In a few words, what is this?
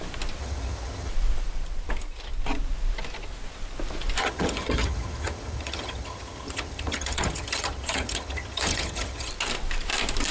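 greenhouse panel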